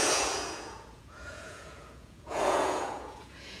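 A woman breathing hard from exertion: two long, forceful breaths, the first just after the start and the second about two and a half seconds in.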